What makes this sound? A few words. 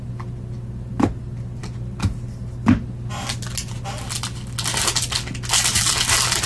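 card pack wrapper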